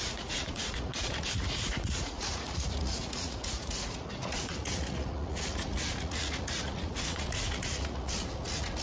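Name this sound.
spray bottle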